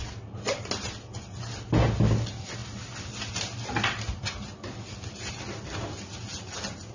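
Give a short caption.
Glass mixing bowl knocked and clinked on the countertop several times.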